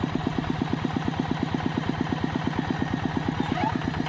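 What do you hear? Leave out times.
Single-cylinder diesel engine of a two-wheel hand tractor running steadily under load with a rapid, even firing beat.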